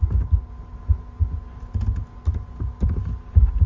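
Computer keyboard keystrokes and clicks, irregular and spaced out, with dull low thumps from the key strikes. A faint steady electrical hum lies underneath.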